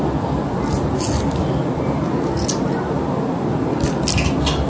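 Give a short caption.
Foil wrapper of a processed cheese portion crinkling in short bursts as it is peeled off by hand, several times, over a steady low hum.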